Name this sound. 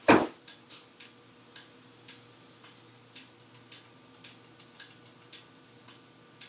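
ticking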